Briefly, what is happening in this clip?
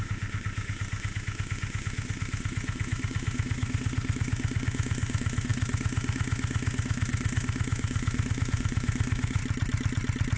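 Yanmar NT65 K single-cylinder horizontal diesel engine running steadily, an even, fast pulsing beat from each firing stroke.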